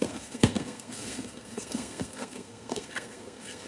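Plastic dough scraper cutting through bun dough and knocking on a countertop: a few sharp knocks in the first second, then lighter, irregular taps and scrapes.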